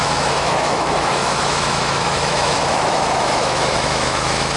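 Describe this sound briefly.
Scamper walk-behind flail mower running steadily, its engine droning with a low hum under the noise of the flail rotor cutting through long grass.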